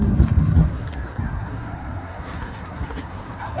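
Dull low thuds on the microphone, strongest in the first second, fading into a steady low outdoor rumble. Near the end there is a brief falling, squeaky voice-like sound.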